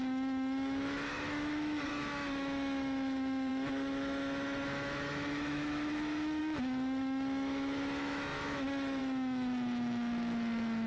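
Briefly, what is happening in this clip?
Motorcycle engine under hard throttle, heard from an onboard camera at racing speed: its pitch swells and sags smoothly through corners and jumps abruptly at several gear changes.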